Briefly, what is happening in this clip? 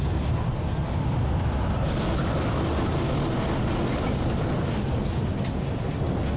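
NGT8B tram running along street track, heard from inside the car: a steady rumble of wheels on rail and running gear.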